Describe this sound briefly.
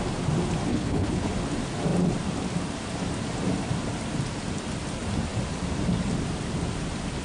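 Steady rain falling, with thunder rumbling.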